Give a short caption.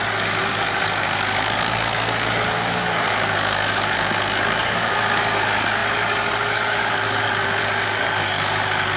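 Mahindra 575 DI tractor's four-cylinder diesel engine running steadily under load, pulling a heavily loaded sugarcane trolley.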